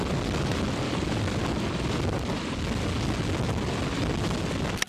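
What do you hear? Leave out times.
Sikorsky CH-53 heavy-lift helicopter hovering close overhead: rotor and turboshaft engine noise.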